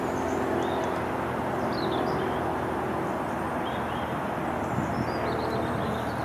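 Steady outdoor background rumble with small birds chirping faintly now and then; a few sharp clicks and knocks near the end.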